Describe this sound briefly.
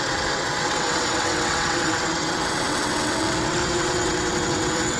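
Small drone's electric motors and propellers whining steadily, with several tones whose pitch drifts slowly up and down.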